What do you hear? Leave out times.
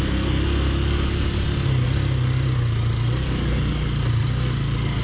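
Romet K125 motorcycle's 125cc engine running under way on a dirt track, the revs rising and falling several times as the rider works the throttle.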